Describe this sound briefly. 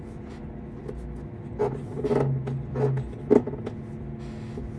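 Hand tool scraping at the wood of a fiddle's tail end.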